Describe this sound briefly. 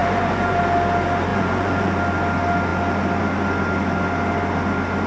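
Class 175 diesel multiple unit running beneath a footbridge: a steady rumble from its underfloor diesel engines and wheels on the rails.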